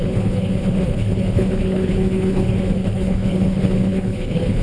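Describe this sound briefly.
Steady drone of a John Deere 9770 combine heard from inside its cab while harvesting corn with a 12-row corn head, with several steady humming tones in the machine noise.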